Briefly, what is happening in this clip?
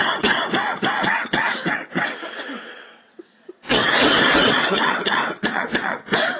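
A chorus of many overlapping coughs in dense clusters.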